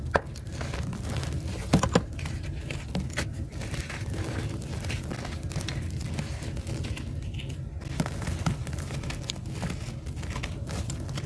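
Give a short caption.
Bare hands squeezing and crumbling gritty charcoal lumps, making a continuous crunching, rustling grind of grit with crumbs trickling through the fingers. Scattered sharp crackles come through as pieces snap.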